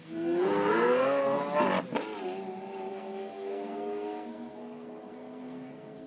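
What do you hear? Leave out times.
Lamborghini Aventador's V12 engine accelerating hard from a low idle.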